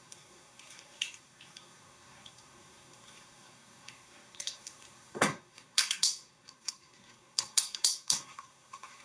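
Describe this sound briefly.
Small metal parts clicking and clinking while a motorcycle rear brake master cylinder is reassembled by hand with circlip pliers: scattered sharp clicks.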